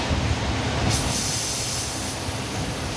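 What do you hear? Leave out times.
Senfeng CNC laser cutting machine cutting steel plate: a steady machine noise with the cutting head's high gas hiss.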